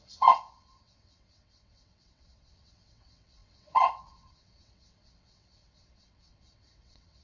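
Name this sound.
insect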